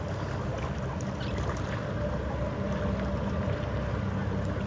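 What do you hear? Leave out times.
Low, steady drone of a large ship's engines carried across the harbour water.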